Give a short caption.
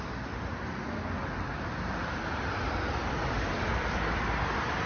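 City street traffic: motor vehicle engines running and passing.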